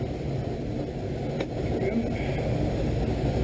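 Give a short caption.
Steady, loud rush of air over a glider's canopy, heard inside the cockpit in flight.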